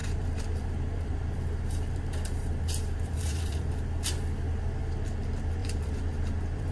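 A steady low hum runs throughout. Over it comes a faint gritty crackle of peppercorns being cracked in a hand-turned pepper mill, with two sharp clicks about two and a half and four seconds in.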